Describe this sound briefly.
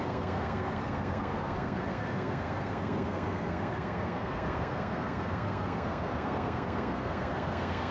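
Airbus A320-family airliner on landing approach, its engine noise growing as it comes closer and passes overhead.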